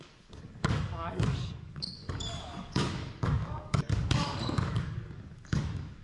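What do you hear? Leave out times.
Volleyballs being hit and bouncing on a wooden gym floor, with players' footsteps and indistinct voices: many sharp knocks at uneven intervals throughout.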